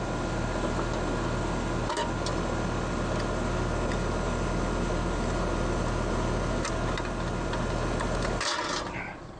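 American Standard Heritage 13 heat pump outdoor unit running with a steady low hum, a few sharp clicks from the metal disconnect box cover being opened, then the unit cuts off suddenly near the end as the disconnect is pulled to kill the power.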